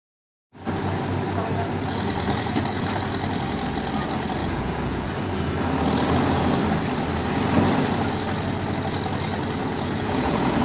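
JCB backhoe loader's diesel engine running steadily as the machine works a load of mud with its front bucket. The sound starts abruptly about a second in and stays level.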